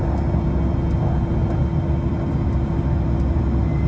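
Cabin noise of a Pilatus PC-24 business jet rolling on the ground after landing: a steady low rumble from its Williams FJ44 turbofans and the runway, with a constant hum running through it.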